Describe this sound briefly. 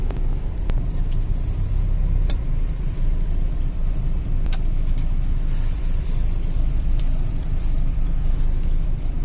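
Hyundai Galloper SUV driving in traffic, heard from inside the cabin: a steady low engine and road rumble.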